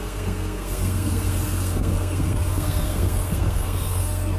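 Fishing boat's engine running with a steady low drone, which steps up slightly about a second in, with irregular knocks and clatter from work on deck.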